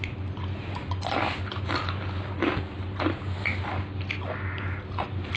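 A person biting into and chewing a hard snack stick: irregular short crunches, the loudest about a second in.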